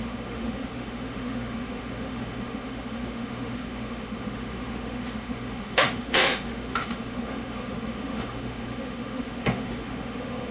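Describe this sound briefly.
Kitchen handling sounds: scattered knocks and clinks of a jar and spoon at a pot.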